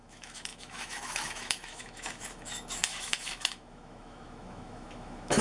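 Bristle-free coiled-steel wire grill brush scraped back and forth over a wire oven rack to clean off burnt-on grease, giving rapid metallic scratching and clicking that stops about three and a half seconds in. A single short thump comes near the end.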